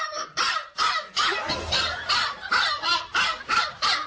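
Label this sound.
dog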